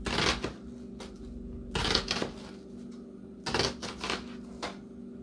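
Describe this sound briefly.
Kitchen knife slicing through a red onion onto a bamboo cutting board.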